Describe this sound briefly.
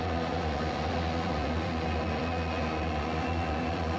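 Southern Pacific four-unit diesel locomotive helper set rolling downgrade in dynamic braking.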